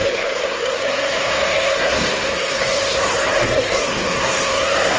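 The brushless motors and 5x4.5 propellers of a ZMR250 racing quadcopter (T-Motor 1806 2300kv), heard close up from its onboard camera: a steady buzzing whine of several close tones. The pitches wobble and dip with throttle changes about a quarter second in and again near four seconds in.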